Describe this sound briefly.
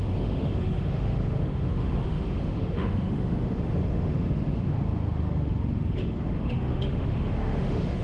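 Heavy stop-and-go road traffic of motorcycles, cars and jeepneys: a steady low engine rumble, with a few short high horn toots.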